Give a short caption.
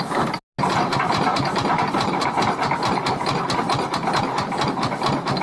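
Small narrow-gauge Motor Rail industrial locomotive's engine idling with a rapid, even knocking beat.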